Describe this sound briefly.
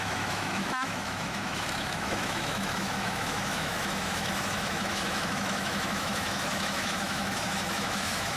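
Tractor engines running steadily.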